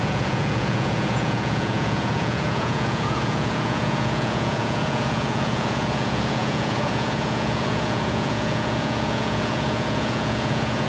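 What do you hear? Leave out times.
River boat's engine running steadily close by, a loud, even, fast-beating drone with no change in speed.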